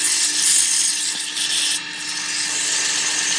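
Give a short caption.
Sandpaper rubbing against a wooden vase spinning on a wood lathe: a steady hissing rub over the steady hum of the lathe motor.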